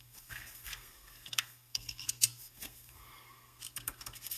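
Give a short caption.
Irregular light clicks and scrapes of small metal parts on a stainless-steel plate as screws are fitted by hand to fix a water-cooling block to it, over a low steady hum.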